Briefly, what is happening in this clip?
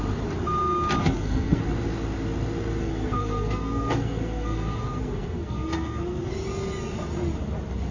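CAT 262C skid steer loader working, its diesel engine rising and falling in pitch as it drives and moves its bucket, with its reversing alarm beeping in three spells.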